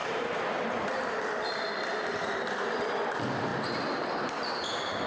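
Table tennis balls clicking sharply and irregularly off bats and tables from several games at once, over a steady din of voices and movement in a large sports hall.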